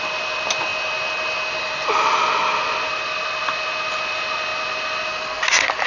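Steady electrical hum and whine from battery-charging equipment, several unchanging tones over a low hiss, with a brief rush of hiss about one and a half seconds in. Near the end, a short burst of knocks and rubbing as the camera is handled and swung round.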